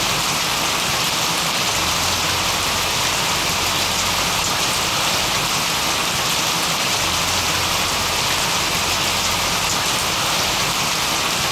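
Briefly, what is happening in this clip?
Steady rain: an even hiss with small drop ticks scattered through it, the masking bed of a subliminal audio track.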